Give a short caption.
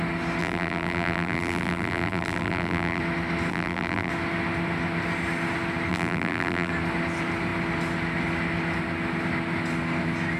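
Hino AK8 bus's diesel engine running steadily at cruising speed, heard loud from inside the driver's cab, with a constant drone and tyre and road noise underneath.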